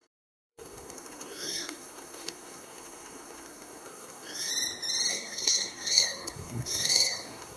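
A common kestrel calling: short, shrill, upward-sliding notes, one about one and a half seconds in, then a run of four about half a second apart, and two more spaced out near the end.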